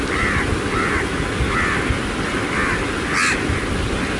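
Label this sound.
bird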